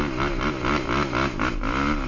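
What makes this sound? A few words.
ATV engine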